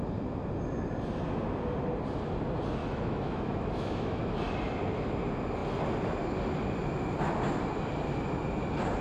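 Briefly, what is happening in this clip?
Moscow Metro train running beside the station platform.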